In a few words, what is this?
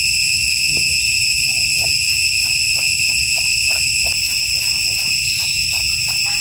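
insects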